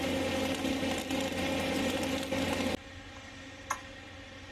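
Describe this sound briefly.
Mobile flash butt rail welding machine running loudly with a steady, even-pitched engine hum while the rail ends are flashed.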